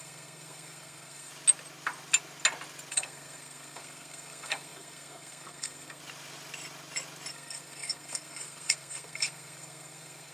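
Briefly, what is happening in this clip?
Scattered metal clinks and taps as the steel forcing screw and adapter cups of a C-frame ball joint press are handled and fitted around a ball joint, over a steady low hum.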